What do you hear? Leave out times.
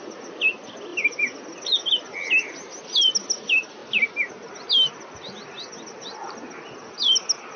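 Wild birds chirping.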